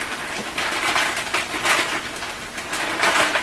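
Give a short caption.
Plastic zipper freezer bag crinkling and rustling as it is handled and its zip seal is worked open to let the air out.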